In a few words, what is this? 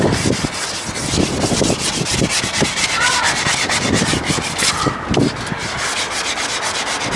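rubbing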